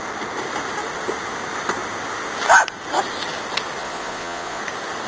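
A kea, the New Zealand mountain parrot, gives one short, loud, harsh call about halfway through, followed by a couple of fainter sounds, over a steady rushing noise.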